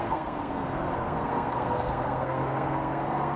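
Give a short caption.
Nissan Skyline GT-R R33's twin-turbo RB26DETT straight-six accelerating through the gears, heard from inside the cabin.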